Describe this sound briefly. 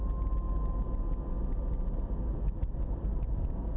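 Car interior driving noise heard from inside the cabin: a steady low rumble of tyres and engine on the road. Faint whining tones drift slowly up and down in pitch as the speed changes.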